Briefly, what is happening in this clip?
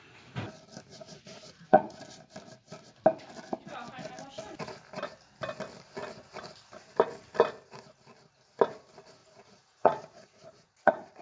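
Walnut kernels being crushed on a wooden board with a heavy, round hand-held crusher.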